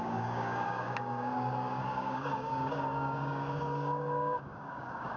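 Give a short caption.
Moskvich 412 rally car's four-cylinder engine revving hard, its pitch climbing and dropping again and again with throttle lifts and gear changes as the car drives the stage.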